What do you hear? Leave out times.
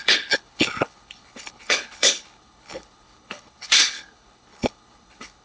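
A mallet rapping a main bearing cap on a Ford 302 V8's cast-iron block: about nine sharp knocks in twos and threes, a few leaving a short metallic ring. The tight cap is being bumped loose over its studs without turning the crankshaft, so the Plastigauge underneath stays undisturbed.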